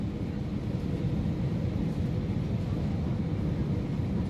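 Steady in-cabin roar of an Airbus A319 in flight, engine and airflow noise heard beside the wing-mounted engine, with a faint steady hum over it. The aircraft is on approach with the autopilot disconnected.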